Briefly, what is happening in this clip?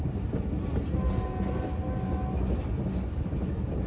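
Passenger train running along the track: a steady heavy rumble of wheels on rail with scattered clicks from the rail joints.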